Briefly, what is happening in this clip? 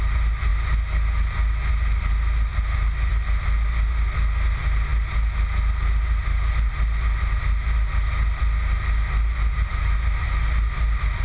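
A car engine idling steadily, heard as a loud, even, deep rumble.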